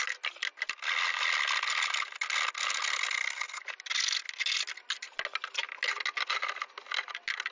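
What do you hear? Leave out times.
Hand work on materials at a workbench.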